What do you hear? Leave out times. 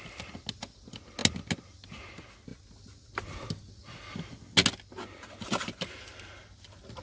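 Irregular plastic clicks, taps and rattles from hands working the HVAC mode-door cam and its push-pull cable under a car's dash.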